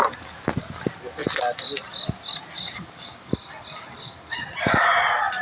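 A rooster crowing, its crow ending just after the start. Then come scattered sharp knocks and a quick, even run of high chirps through the middle.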